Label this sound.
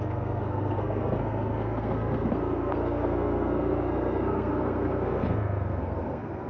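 motorcycle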